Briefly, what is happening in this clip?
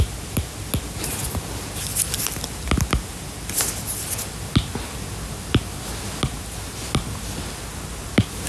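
Stylus tip tapping and scratching on a tablet's glass screen during handwriting: a faint, irregular string of light, sharp clicks with a few brief scratchy strokes.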